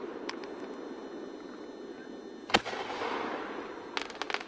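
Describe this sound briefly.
Aerial fireworks shells bursting.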